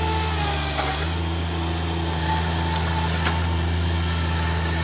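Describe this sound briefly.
Bobcat MT100 mini track loader's engine running steadily under a thin whine.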